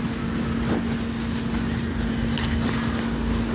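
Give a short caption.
Light metallic clinks and scrapes as cooked tomato pieces are spooned into a steel mixer-grinder jar, over a steady low hum.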